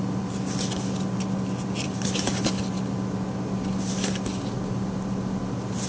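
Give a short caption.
Magic: The Gathering trading cards being flipped through by hand, one card moved to the back of the stack at a time.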